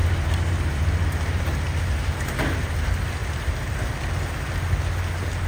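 Train rolling past: a steady low rumble under an even hiss, easing slightly toward the end.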